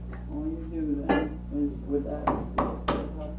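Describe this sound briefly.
Light, scattered taps and clicks of wood on wood as hands work at a dovetailed joint, about ten separate knocks. A few faint murmured words sit between them over a steady low electrical hum.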